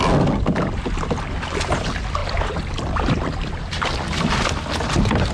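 Water splashing as a hooked fish thrashes at the surface beside a kayak and is scooped up with a landing net, with wind rumbling on the microphone.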